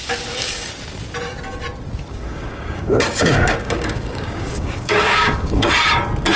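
Venison sausage patties sizzling on a Blackstone flat-top griddle, then a metal spatula scraping across the steel griddle top in several separate strokes from about two and a half seconds in, as the patties are moved.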